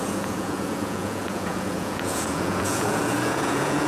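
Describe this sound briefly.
Heavy diesel logging machinery running.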